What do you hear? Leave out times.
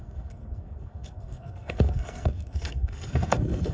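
Handling noises of thin plastic cups and potting soil as tomato seedlings are repotted: irregular crinkles, taps and scrapes, a few of them louder, over a low steady rumble.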